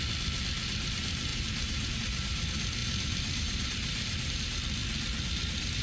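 Heavily distorted extreme metal: a dense, loud wall of down-tuned guitar, bass and drums with a heavy low end.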